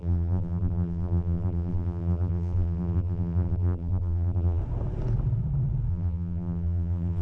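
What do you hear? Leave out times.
Wind buffeting the microphone of a camera riding along on a moving bicycle: a loud, steady low rumble.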